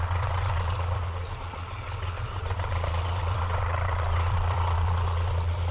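The diesel engine of a CHAMP YTO 454 tractor, about 45 horsepower, running steadily under load as it pulls a disc plough through the field. It is a steady, deep, low drone with a rough clattering noise over it.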